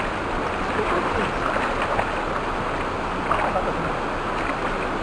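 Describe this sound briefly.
Steady rush of a shallow river flowing, with water stirred around people wading in it.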